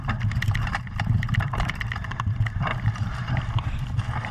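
Mountain bike running fast down a dirt forest trail, clattering and rattling with a rapid, irregular stream of knocks and clicks over a steady low rumble.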